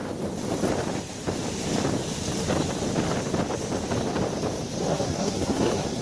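Meter-gauge passenger train running along the track, heard from aboard: a loud, steady noise of wheels on rails, with wind on the microphone.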